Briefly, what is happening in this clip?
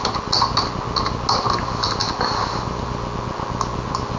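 Computer keyboard keys clicking as a password is typed.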